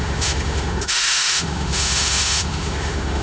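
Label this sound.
airbrush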